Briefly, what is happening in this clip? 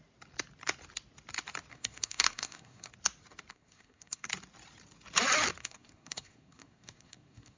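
Plastic strapping band being threaded and pulled through a woven strap piece: scattered crinkling, scraping and clicking of plastic strip on plastic strip, with a few louder rustles.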